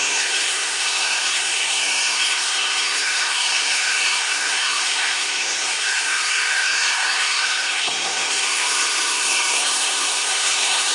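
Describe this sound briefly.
Table saw running and ripping a sheet of MDF.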